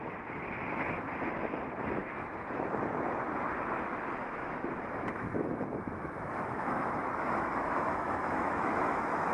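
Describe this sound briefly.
Wind rushing over a bicycle-mounted camera's microphone while riding on the road.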